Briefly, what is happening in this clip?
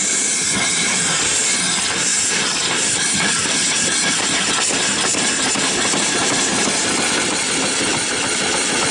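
Erie Steam Shovel Co. steam engine running steadily under steam, with a constant loud hiss of escaping steam.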